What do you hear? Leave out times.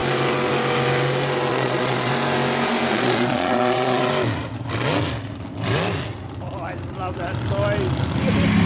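Mud bog truck engines running hard at steady high revs.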